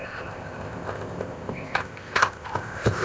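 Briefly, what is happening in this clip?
Skateboard wheels rolling over pavement: a steady rolling roar, louder in long stretches, broken by occasional sharp clacks.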